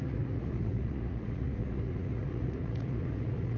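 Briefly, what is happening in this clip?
Steady road and engine noise inside the cabin of a moving vehicle: a low hum with a rumble under it.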